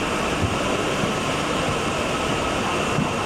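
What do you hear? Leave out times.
Citizen Cincom M32-VIII LFV sliding-head CNC lathe running while it turns a brass part: a steady mechanical whirr with a faint high whine.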